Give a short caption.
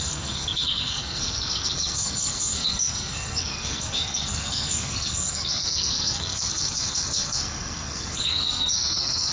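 Songbirds singing: repeated high trills and chirps with short gaps, over a faint low hum.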